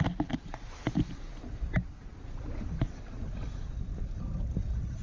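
Low steady rumble of a fishing boat on open water, with scattered knocks and clicks on board, one sharp knock about two seconds in.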